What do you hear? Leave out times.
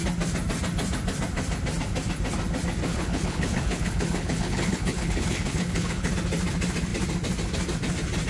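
An engine running steadily, with a fast, even beat over a low steady hum.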